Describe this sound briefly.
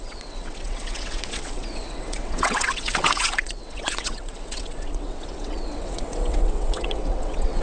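Hands scooping wet mud and water from a shallow ditch and slapping it against the base of a stick dam.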